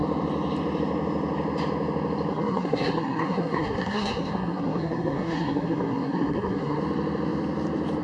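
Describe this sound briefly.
Diesel engines of a LARC LX amphibious cargo vessel running steadily.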